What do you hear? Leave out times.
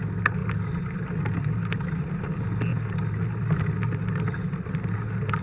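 Steady wind and road rumble picked up by a bike-mounted GoPro while a mountain bike is ridden, with scattered small clicks and rattles.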